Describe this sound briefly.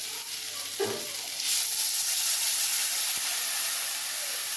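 Chopped vegetables sizzling in hot oil in an aluminium kadai, stirred with a metal spatula that scrapes and knocks against the pan now and then.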